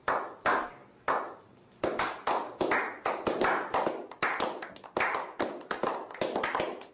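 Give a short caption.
A slow clap by a small group of men.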